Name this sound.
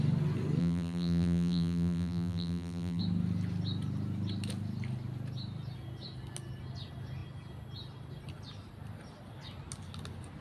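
bird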